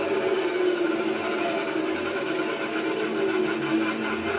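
Delta 9-inch benchtop bandsaw running steadily with its upper blade guide raised all the way to the top, where the blade is engaging the guide bearing and setting it spinning, so a bearing noise runs along with the saw. The owner treats it as a side effect of the guide being maxed out at the top, which dropping the guide half an inch cures.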